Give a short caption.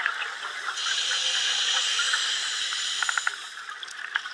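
Scuba regulator breathing heard underwater: a steady hiss and bubbling of air.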